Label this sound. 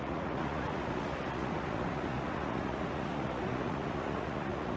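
subway train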